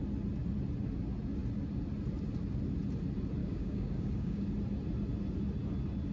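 Airliner cabin noise in flight: a steady low rumble of engines and airflow with an even hum underneath, heard from inside the cabin.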